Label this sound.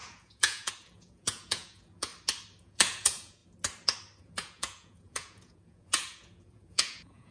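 hand slapping meat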